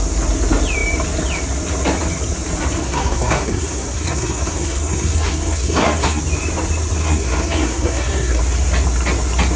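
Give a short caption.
Low steady rumble of a rice-paper steamer pot boiling over the fire, while a ladle spreads rice batter over the steaming cloth, with a few sharp clicks and scrapes from the ladle. A few faint high chirps sound in the background.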